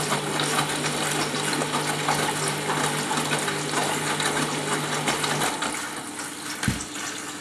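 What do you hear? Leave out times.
Candy Grand'O Vita washing machine taking in water for a deep rinse: water rushing into the drum with a steady electrical hum.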